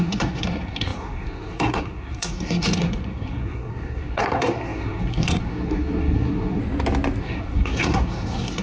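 Scattered clicks and knocks of kitchen tongs working in a pot of boiling water, picking out hard-boiled eggs. The loudest is a quick cluster of clacks about halfway through, over a faint low steady hum.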